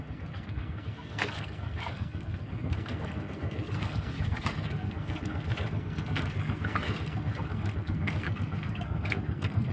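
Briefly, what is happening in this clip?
Water sloshing and trickling with scattered small clicks and knocks over a steady low hum.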